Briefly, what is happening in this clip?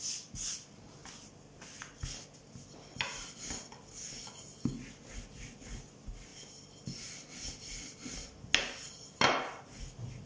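Long thin wooden rolling pin (oklava) rolling out dough on a floured counter: irregular light knocks and rubbing as the pin is rolled back and forth and set down.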